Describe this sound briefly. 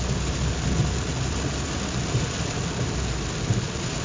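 Heavy rain pelting a car's roof and windscreen, heard from inside the cabin over the car engine's low hum.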